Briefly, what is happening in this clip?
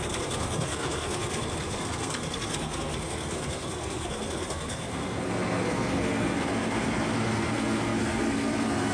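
Farm machinery engines running steadily, changing abruptly in level and tone several times. First a feed truck runs with a steady low hum while its box is raised to unload.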